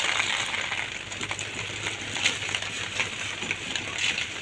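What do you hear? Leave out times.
Water from a hose pipe pouring and splashing over a hanging plastic mushroom grow bag.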